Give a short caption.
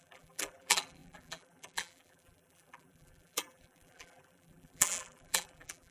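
Scattered, irregular metal clicks and taps as the CB750's brake pedal linkage, the rod and pin at the pedal, is pushed and wiggled into place by hand.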